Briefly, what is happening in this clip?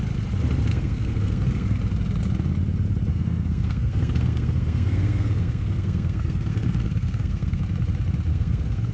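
Quad bike (ATV) engine running steadily while riding along a dirt trail, its low engine note rising and falling a little with the throttle.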